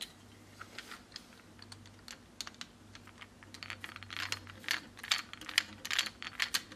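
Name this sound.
electrical outlet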